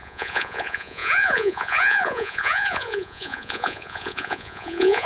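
Baby splashing and patting the water of a shallow plastic kiddie pool, with irregular small splashes throughout. A run of three high, arching squeals comes about a second in, and another near the end.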